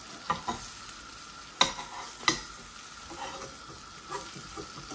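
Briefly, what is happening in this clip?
Egg-dipped bread slices frying in butter in a nonstick pan: a soft, steady sizzle.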